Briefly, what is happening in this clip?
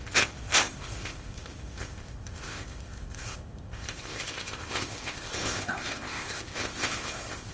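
Clear plastic bag crinkling and rustling while a leather handbag is worked out of it, with a few sharp crackles.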